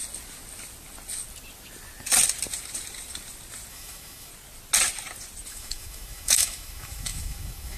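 Three sharp knocks, a couple of seconds apart, the middle one the loudest.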